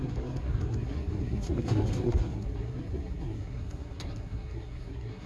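Engine and road noise of a Mahindra pickup, heard from inside the cab while it drives over a rough dirt track: a steady low rumble with a few short knocks and rattles from the bumps.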